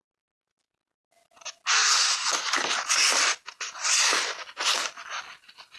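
Rustling and crinkling handling noise close to the microphone, a quick run of several bursts starting about two seconds in and thinning out near the end.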